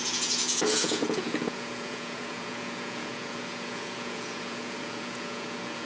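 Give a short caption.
Steady low electrical hum of a room.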